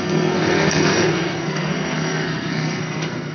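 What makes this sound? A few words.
engine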